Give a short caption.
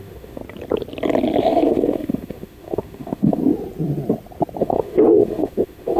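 Stomach growling.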